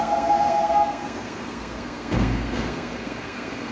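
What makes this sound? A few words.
subway train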